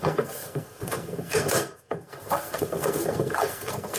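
Plastic snap clips of a computer's rear cover clicking into place as the panel is pressed down by hand along its edge. There are a few short clicks: a sharp pair about one and a half seconds in, then softer ones near the end.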